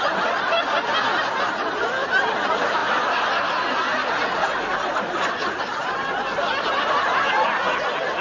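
Studio audience laughing, many people chuckling and tittering together; the laughter swells just after the start and carries on steadily.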